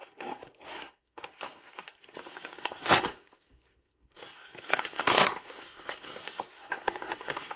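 Scissors cutting into a mail package and the packaging crinkling and rustling as it is opened, in irregular bursts with two louder rustles about two and a half and five seconds in.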